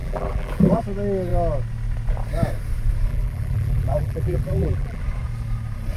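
Range Rover P38's engine running low and steady at low revs as it crawls over rocks, with a person's voice calling out twice over it.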